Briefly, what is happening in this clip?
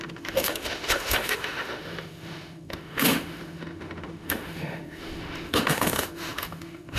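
Scattered clicks, taps and small knocks of hard plastic being handled and pried: a laptop's plastic top cover being worked at while a missed screw still holds it down.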